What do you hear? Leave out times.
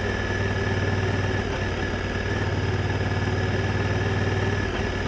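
Honda Africa Twin's parallel-twin engine running under way.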